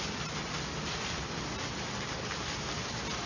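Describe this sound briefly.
Falling water rushing steadily, a dense even hiss with no breaks.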